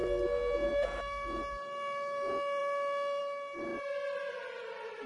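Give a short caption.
Air-raid siren sounding a steady tone over a deep rumble.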